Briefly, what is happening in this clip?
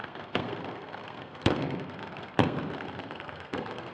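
A batteria of ground firecrackers strung along the street going off in sequence.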